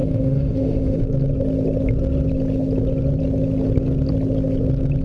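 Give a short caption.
Steady low hum and rumble of aquarium pump and water flow, heard through an underwater camera submerged in the tank. A few faint ticks sound over it.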